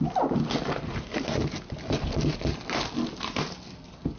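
Handling noise of a cardboard box being opened: a run of irregular sharp rustles, taps and scrapes as the lid is worked loose and lifted off.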